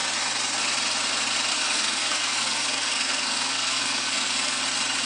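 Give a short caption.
Lodge & Shipley metal lathe running under power from its Dayton 2 HP single-phase electric motor.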